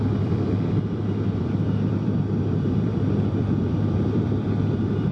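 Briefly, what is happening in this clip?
Steady cabin noise of a Bombardier CRJ-700 regional jet in its climb after takeoff: the drone of its rear-mounted General Electric CF34 turbofans and the airflow around the fuselage, heard from inside the cabin, with a strong low hum and faint steady whining tones above it.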